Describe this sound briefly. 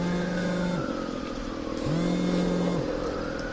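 Mobile phone on vibrate buzzing.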